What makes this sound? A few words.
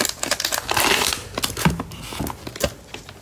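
plastic wrapper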